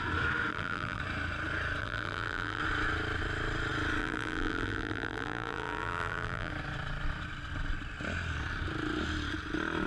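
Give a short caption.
Dirt bike engines running.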